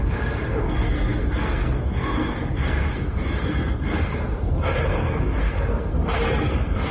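A man breathing hard and fast, faint, in an even rhythm of about two breaths a second, catching his breath after intense exertion.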